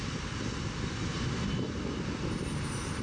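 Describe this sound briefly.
Jet engines of an Airbus A330 twin-engine airliner running as it rolls along the runway: a steady, loud rumble with a hiss on top.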